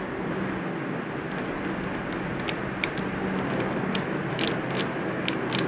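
Steady mechanical hum running throughout, with scattered sharp crinkles and clicks of a plastic sauce packet being squeezed over a cup of noodles, more frequent in the second half.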